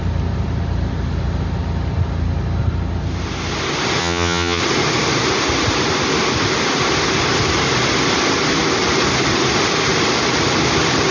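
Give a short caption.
A steady low hum.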